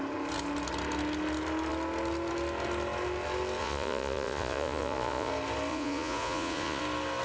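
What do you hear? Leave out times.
Pro stock mini truck's engine running at high revs under load during a truck pull.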